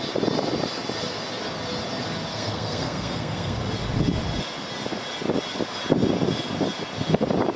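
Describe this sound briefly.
Cummins 6.7L ISB diesel engine of a bucket truck running with the PTO engaged, driving the hydraulics as the Altec boom moves.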